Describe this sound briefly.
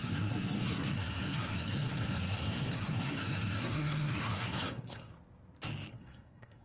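Cordless drill boring through a steel tab, drilling out a pre-drilled hole.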